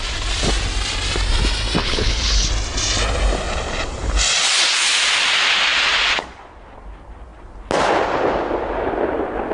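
Weco Red Hawk firework rocket hissing and sputtering for about five seconds as it ignites. A louder rushing hiss follows as it launches and cuts off about six seconds in. About a second and a half later a sudden bang comes as it bursts in the sky, followed by a fading hiss.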